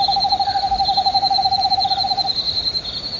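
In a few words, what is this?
owl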